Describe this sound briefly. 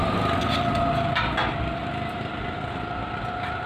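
Arc welding with a stick electrode on a square-tube steel gate frame.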